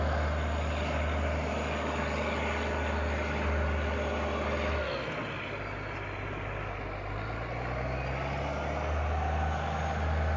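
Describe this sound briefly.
Caterpillar D6C crawler bulldozer's diesel engine running steadily under load as the dozer pushes a large boulder with its blade.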